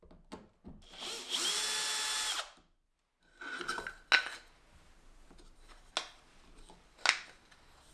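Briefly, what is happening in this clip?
A stationary woodworking machine runs with a board passing through it.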